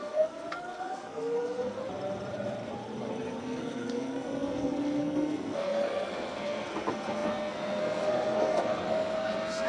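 Electric commuter train's traction motors whining, several tones rising together in pitch as the train picks up speed. About five and a half seconds in this gives way to a steadier motor whine that drifts slightly higher, over the rumble of the car.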